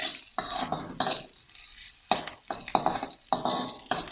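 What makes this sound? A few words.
spatula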